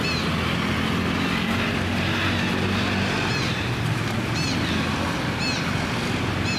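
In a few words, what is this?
bird call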